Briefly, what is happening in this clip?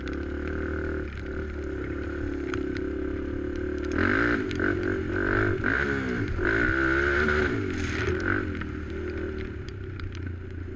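ATV engine running as it drives along a trail.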